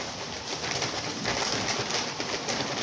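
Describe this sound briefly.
Paper takeaway bag rustling and crinkling as hands rummage inside it and pull out a food box, with many short crisp crackles.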